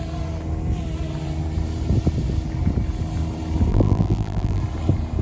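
Wind buffeting the microphone in irregular gusts over a steady, low mechanical hum, like an engine running.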